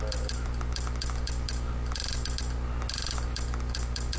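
Small clicks from the controls scrolling through an on-screen menu: single clicks about once or twice a second, with two short runs of rapid clicks about two and three seconds in. A steady low hum runs underneath.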